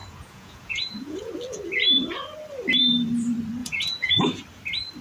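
A cat's low growling moan, rising and falling in pitch for about two and a half seconds in the middle, over short high bird chirps repeating about once a second.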